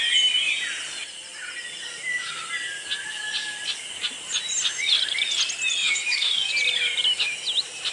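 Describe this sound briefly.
Birds chirping and singing in quick, busy flurries, thickest in three spells across the stretch, over a steady high-pitched drone.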